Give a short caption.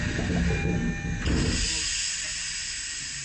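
Train noise on the line: a loud steady hiss over a low rumble.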